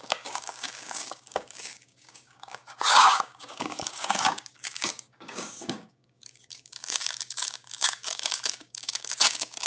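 A cardboard hobby box and its foil-wrapped hockey card packs being handled, in bursts of crinkling and rustling, with a pack wrapper being torn open.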